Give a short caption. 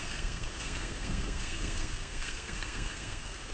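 Wind buffeting a keychain camera's tiny built-in microphone: an uneven low rumble that rises and falls throughout.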